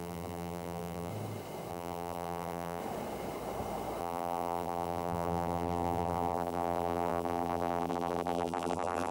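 1971 Dodge Coronet Custom with a big-block V8 approaching through slalom cones, growing steadily louder as it nears. The engine note comes through in two stretches as the driver works the throttle, and tyre and wind noise rise near the end as the car closes in.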